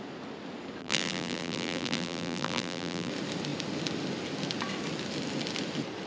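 Food sizzling and crackling in a hot frying pan. It starts suddenly about half a second in and drops away shortly before the end, over a steady background hiss.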